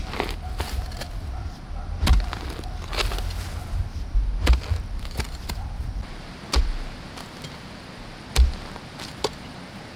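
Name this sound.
hoe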